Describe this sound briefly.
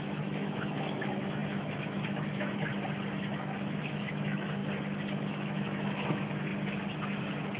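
Reef aquarium running: a steady low hum from its circulation pumps, with water trickling and many small ticks over it.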